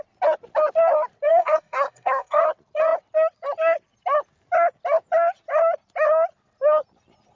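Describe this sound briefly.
Beagles baying on a rabbit's scent trail: a fast string of short, pitched barks.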